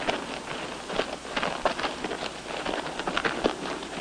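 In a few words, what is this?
donkey hooves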